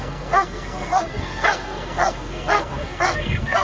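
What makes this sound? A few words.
dog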